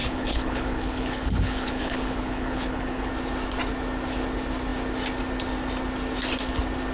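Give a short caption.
Paper and cardboard rustling, rubbing and crinkling as an envelope is opened by hand and its contents pulled out.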